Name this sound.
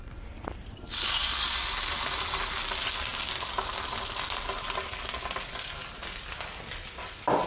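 frying fish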